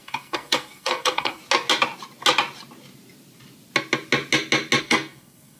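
A small metal spoon clinking against the inside of a measuring cup while stirring water: scattered clinks, a pause, then a quick run of about nine clinks about four seconds in.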